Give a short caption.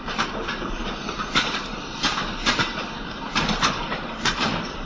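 Model railway banana vans rolling along the track: a steady low rumble under a rapid, uneven run of small clicks from the wheels on the rails.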